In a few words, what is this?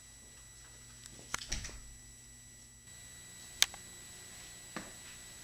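thump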